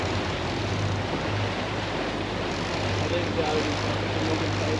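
Triple outboard motors running steadily as the boat moves slowly ahead, a constant low drone mixed with wind and the rush of water from the wake.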